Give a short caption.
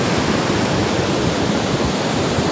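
Surf breaking on a sandy beach: a steady rush of waves.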